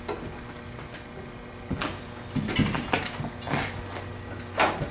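Metal clicks and knocks from a screen-printing press as the screen frame is unclamped and taken off the pallet. There are several, the loudest near the end.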